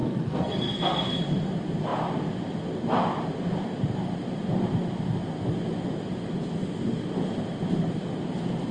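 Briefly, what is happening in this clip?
Steady background room noise, an even low hum with no speech.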